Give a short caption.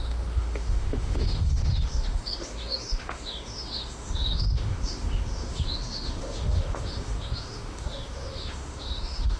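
Garden birds chirping and singing throughout.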